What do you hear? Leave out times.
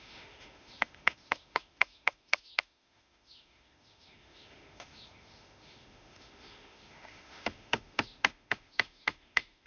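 Wooden peg being driven into a drilled hole through green poles by striking it with a piece of wood.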